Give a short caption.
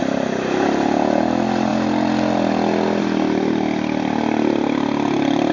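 ATV engines working hard through deep mud and water.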